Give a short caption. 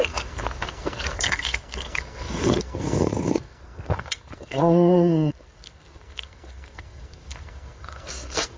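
Close-up mukbang eating: chewing and crunching on sliced conch and noodles.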